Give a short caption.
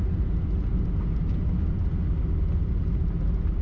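Steady cabin noise of a Boeing 747-400 in motion, its engines and airflow making a loud, even low rumble.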